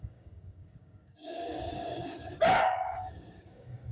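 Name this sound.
dog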